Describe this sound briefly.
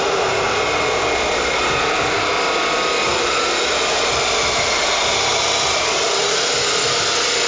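Abrasive chop saw running steadily while it cuts steel exhaust tubing: a dense, even grinding noise with a faint motor whine that drifts slightly under load.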